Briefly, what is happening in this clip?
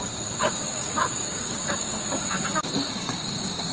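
A flock of brown hens clucking softly as they peck at scattered feed, over a steady high insect buzz.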